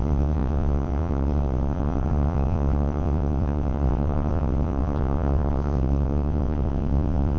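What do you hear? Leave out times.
Boat engine running steadily at low speed, a continuous low droning hum.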